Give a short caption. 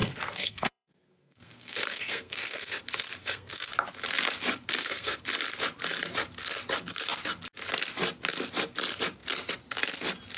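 Hands squeezing and kneading slime in bowls, making rapid sticky clicks, crackles and pops.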